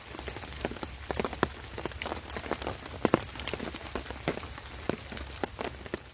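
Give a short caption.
Rain falling on a camp tarp: a dense, irregular spatter of drop hits over a steady hiss of rain.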